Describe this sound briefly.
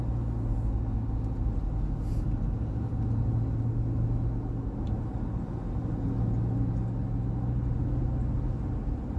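Porsche engine and road noise heard inside the cabin at a steady, easy pace.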